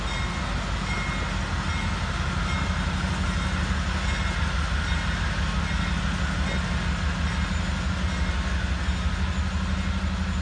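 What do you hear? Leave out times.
Union Pacific diesel locomotives passing close by: a steady deep engine rumble with wheel and rail noise.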